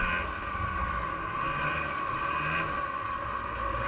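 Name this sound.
snowmobile engine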